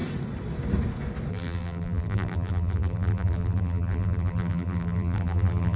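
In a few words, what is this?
garbage truck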